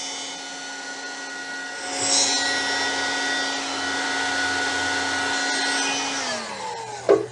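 Electric heat gun running with a steady fan whine as it warms a plastic bucket, louder from about one and a half seconds in. Near the end it is switched off and the fan winds down, falling in pitch, then come two sharp knocks, the second the louder.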